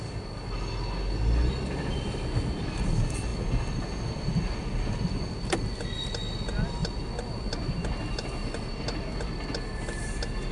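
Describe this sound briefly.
Freight train cars rolling past a grade crossing, heard from inside a waiting car.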